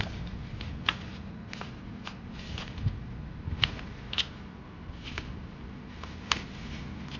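Kittens' claws scratching and batting at a corrugated-cardboard scratcher and its loose cardboard strips: irregular sharp scratchy clicks and rustles, a few louder ones, over a steady low hum.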